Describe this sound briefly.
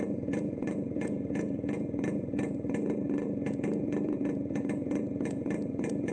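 Yamaha RX 135's two-stroke single-cylinder engine running steadily just after a kick start, with the dB killer taken out of the silencer so the exhaust is loud and open.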